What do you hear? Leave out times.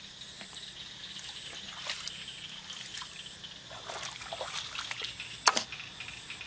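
Shallow muddy paddy water trickling and sloshing as bare feet and hands work through it.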